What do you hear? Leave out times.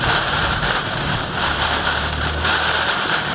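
Heavy wind-driven rain pounding on a car's windshield and roof, heard from inside the cabin as a dense, steady hiss, with gusts of wind buffeting the car.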